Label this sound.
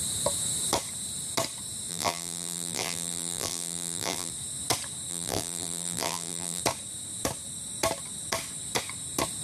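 machete chopping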